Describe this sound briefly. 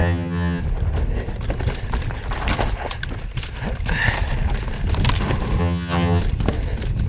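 Mountain bike ridden fast down a rough dirt trail, heard from a camera mounted on the bike or rider. A steady low rumble of tyres and wind runs under frequent uneven clatter and knocks from the bike bouncing over roots and rocks.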